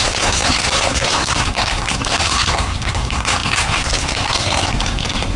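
Plastic snack packet crinkling in someone's hands as it is pulled open, a dense, irregular run of crackles.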